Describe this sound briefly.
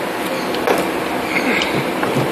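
Handling noise from a circuit board and tools on a wooden workbench.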